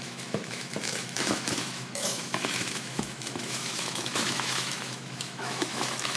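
Packaging crinkling and crackling in irregular bursts as a package that is hard to open is pulled and worked open by hand.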